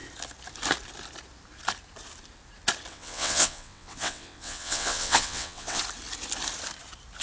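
Crisp cabbage leaves and garden netting being handled: a low rustle broken by irregular sharp crackles and snaps, about one a second.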